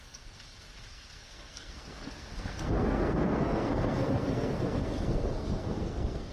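Steady heavy rain, then about three seconds in a loud thunderclap breaks and rumbles on for several seconds.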